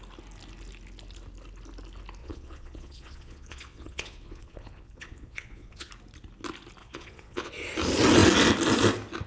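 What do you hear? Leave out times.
Eating sounds from spicy bibim noodles and steamed dumplings: quiet chewing and small clicks of chopsticks and utensils.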